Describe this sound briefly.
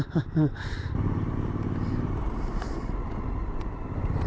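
Suzuki V-Strom adventure motorcycle's engine running as it is ridden slowly over a dirt road.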